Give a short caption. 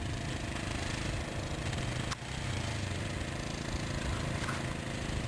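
ATV engines running.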